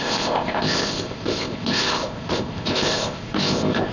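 A metal spoon scraping diced onion off a flexible plastic cutting board into a Dutch oven: a run of irregular rasping scrapes.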